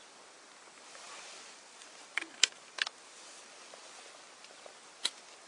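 A few sharp clicks from a bottle being capped and handled while pancake mix is made up, about four close together just before the middle and one more a couple of seconds later, over faint rustling.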